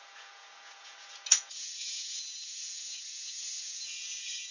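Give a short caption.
A few clicks and knocks of tools being handled.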